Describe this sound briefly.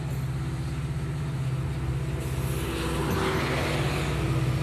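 Twin WDP4D diesel locomotives with EMD 16-cylinder two-stroke engines working hard at the head of a goods train; the low engine drone grows steadily louder as they approach.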